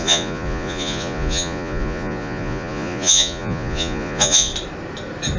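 Metal teaspoon clinking against a glass jar as pickle is scooped out: a run of short, sharp, ringing clinks, the loudest about three seconds in and a pair close together about four seconds in.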